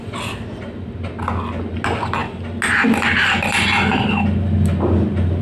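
Metal spoon clinking and scraping against a mug and a steel mixing bowl while yeast water is spooned into flour: a few light clinks, with a longer stretch of scraping about halfway through.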